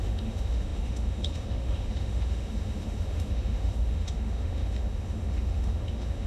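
Batter-coated tempeh frying in hot oil in a small skillet: a soft sizzle with scattered light pops and crackles, over a low steady hum.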